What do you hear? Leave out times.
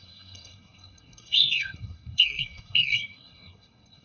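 Oriental magpie-robin (kacer) singing: three short phrases of loud, clear whistled notes that slide up and down.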